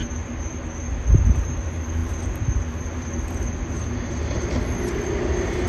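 Crickets chirring in a steady high drone over a constant low rumble, with a single dull thump about a second in.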